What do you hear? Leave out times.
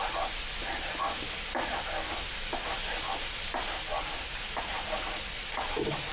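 Large kitchen knife chopping mushrooms on a wooden cutting board.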